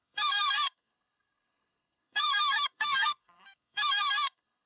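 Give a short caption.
Goose calling.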